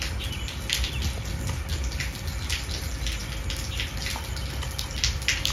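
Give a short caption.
Light rain falling.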